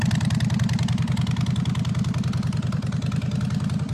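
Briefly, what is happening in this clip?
Harley-Davidson Breakout's V-twin engine idling steadily through a Blow Performance aftermarket exhaust, a loud, even, low-pitched pulsing.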